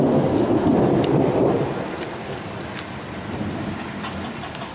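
Thunder rumbling from a supercell storm, loudest for the first two seconds and then fading away, while light rain falls with scattered drops ticking.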